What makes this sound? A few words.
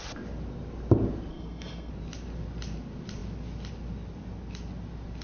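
scissors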